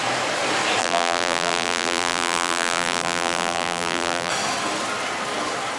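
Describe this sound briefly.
Busy night-street ambience: motorbikes and a pickup-truck taxi passing close by on the road, with voices of people walking nearby.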